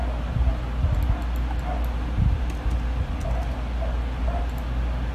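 Scattered computer keyboard key clicks as a password is typed in, over a steady low electrical hum. A few faint, short squeaky sounds come in between the clicks.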